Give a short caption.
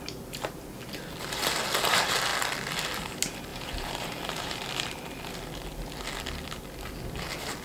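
Close-miked eating of a crispy fried chicken sandwich: crunchy bites and chewing, with its paper wrapper crinkling.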